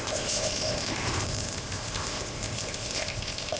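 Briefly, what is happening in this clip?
Light rain pattering as scattered faint drops and ticks.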